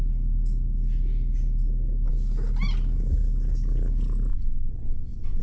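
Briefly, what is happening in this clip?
Tabby kitten purring steadily while being stroked.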